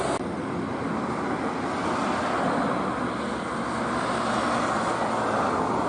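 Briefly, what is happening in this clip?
Heavy diesel trucks driving past close by one after another, their engines and tyres on the road heard over steady traffic noise.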